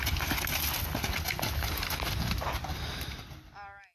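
Hoofbeats of a Hanoverian gelding moving on sand-and-gravel arena footing: irregular knocks and clicks over a low rumble, fading out near the end.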